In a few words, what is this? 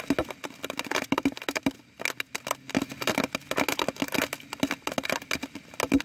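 rain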